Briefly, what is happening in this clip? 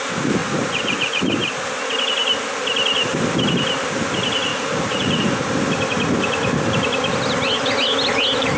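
Honey bee swarm buzzing steadily from an open nuc box as bee-covered frames are lifted and handled, with a few knocks of wooden frames against the box.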